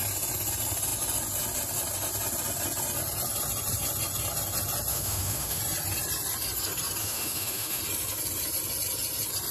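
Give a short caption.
Steam cleaner jetting a steady hiss of steam onto a refrigerator's iced-up evaporator coils, melting the ice that blocks them.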